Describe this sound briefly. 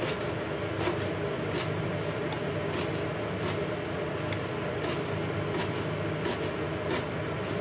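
Chef's knife chopping celery on a plastic cutting board.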